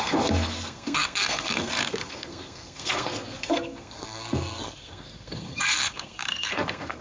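Farmyard goat noises, including a wavering bleat about four seconds in, among other short scuffles and knocks.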